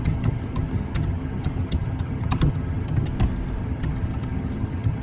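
Computer keyboard typing: faint, irregular key clicks as a line of code is typed.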